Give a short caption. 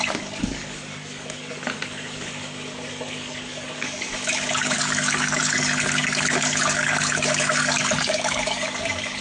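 Water rushing and splashing in a small aquarium, swelling into two long louder stretches, over a steady low hum.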